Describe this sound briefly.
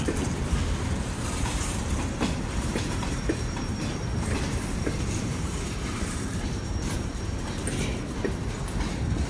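Freight cars rolling past at close range: a steady rumble of steel wheels on rail, with clickety-clack of wheels over the rail joints.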